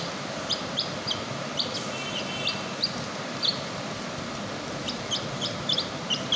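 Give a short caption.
Baby chicks peeping: short, high peeps, often in quick runs of several at a time.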